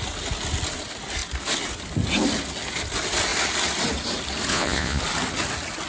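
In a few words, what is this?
cast net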